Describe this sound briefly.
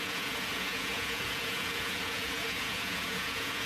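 Water running steadily from a bath shower head into the tub, an even hiss that does not change.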